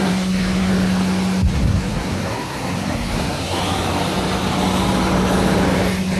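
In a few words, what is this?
carpet extractor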